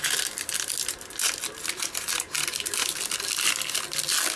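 Foil wrapper of a Mosaic football trading card pack being torn open and crinkled by hand: a dense crackle with sharper rips near the middle and near the end.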